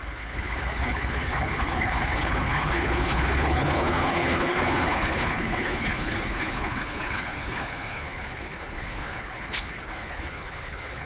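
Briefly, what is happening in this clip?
GM 6.5-litre turbo diesel in an International Scout II pulling under way, heard from inside the cab. Its note steps as the driver works through the NV4500 five-speed's gears.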